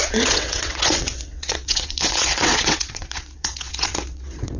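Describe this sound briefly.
A foil Pokémon card booster pack crinkling as it is handled and torn open.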